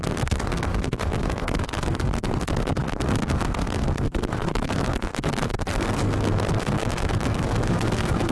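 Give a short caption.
2007 Yamaha Vixion's single-cylinder four-stroke engine pulling as the motorcycle accelerates.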